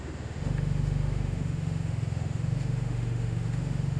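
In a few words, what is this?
engine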